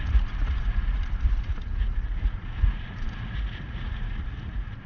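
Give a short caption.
Wind buffeting the camera microphone over the low, uneven rumble and rattle of a downhill mountain bike rolling fast on knobby tyres over a dry dirt trail.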